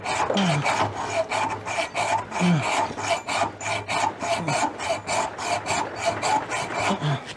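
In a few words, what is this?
hacksaw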